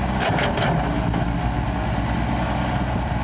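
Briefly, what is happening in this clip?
Diesel engine of a Kobelco crawler excavator running steadily under load as it digs soil. About half a dozen sharp metallic clanks come from the bucket and arm at intervals.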